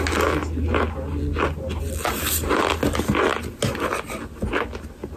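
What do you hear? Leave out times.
Mouthfuls of raw cornstarch being chewed with dense, irregular crunching, mixed with a plastic spoon scraping and digging into a tub of the powder.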